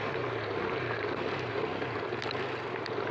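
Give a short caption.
A mountain bike ridden along a dirt road, heard through an action camera's microphone: a loud low rumble of wind buffeting the mic, with scattered clicks and scrapes.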